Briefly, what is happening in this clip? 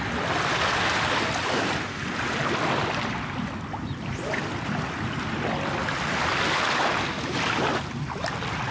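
Small sea waves washing up on a pebble beach.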